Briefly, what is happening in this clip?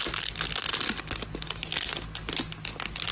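Foil-lined trading-card pack being torn open and crinkled by hand.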